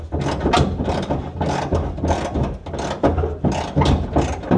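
Hand ratchet wrench clicking in repeated short strokes, about two or three a second, as a bolt is turned under the car.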